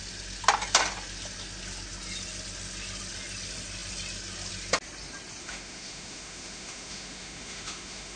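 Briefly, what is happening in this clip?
Steel dishes and plates clinking as they are washed by hand.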